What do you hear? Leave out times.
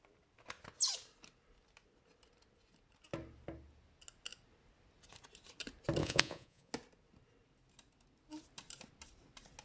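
Hands handling a plastic CD jewel case: scattered clicks and taps as it is turned over and opened.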